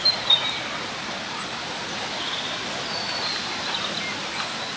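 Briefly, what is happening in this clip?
Several songbirds singing and calling, short chirps and phrases scattered throughout, over a steady hiss of wind in the leaves.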